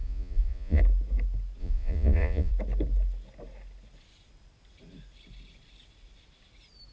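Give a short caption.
Knocks and thumps on a Hobie Outback plastic kayak hull, with deep handling rumble, as the angler shifts in the seat and casts a rod.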